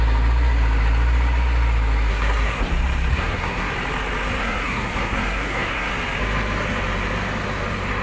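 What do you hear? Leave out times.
Terex TLB 740S backhoe loader's diesel engine running, heard from inside the cab as the machine moves. It grows louder.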